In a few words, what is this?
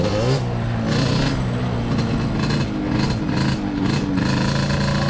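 ATV engine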